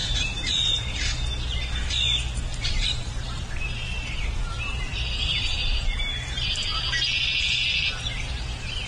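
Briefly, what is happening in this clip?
Songbirds chirping and singing.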